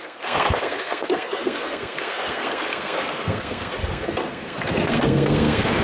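Wind and water noise on a sailing trimaran under way, with scattered clicks and a sharp knock about a second in. Near the end the rush grows louder and more buffeting.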